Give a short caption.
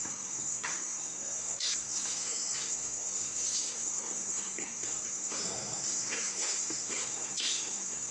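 Steady high chirring of crickets throughout.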